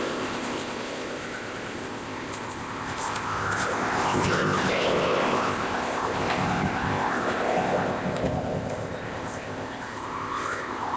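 A motor vehicle passing on the road, its sound swelling over a few seconds about halfway through and then fading back into steady traffic noise.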